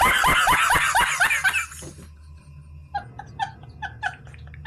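A man laughing hard: a loud run of rapid, high-pitched cackles for about two seconds, then quieter laughs in short pulses, about three a second.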